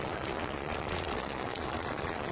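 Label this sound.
boiling pot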